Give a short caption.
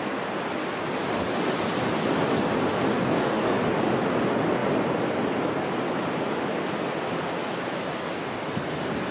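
Ocean surf breaking on a sandy beach.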